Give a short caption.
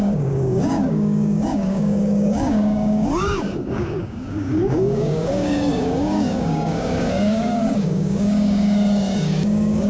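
FPV freestyle quadcopter's brushless motors and propellers whining as heard from the onboard camera, the pitch swooping up and down again and again as the throttle is worked.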